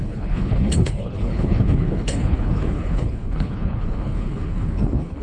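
Downburst wind battering a tower crane's cab and the microphone: a heavy, steady low rumble with sharp knocks now and then, two close together about a second in and another at about two seconds.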